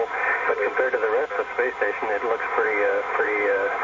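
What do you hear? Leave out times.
A voice speaking over a narrow-band radio link, with a thin, telephone-like sound.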